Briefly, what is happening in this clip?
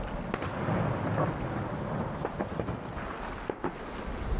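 Aerial firework shells bursting one after another.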